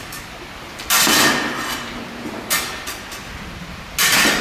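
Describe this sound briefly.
Saber fencing drill: two fencers' blades meeting in thrust and parry.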